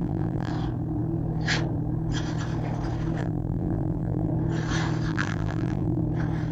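Paper towel rubbing and wiping across the grill in three short stretches of about a second each, over a steady low hum.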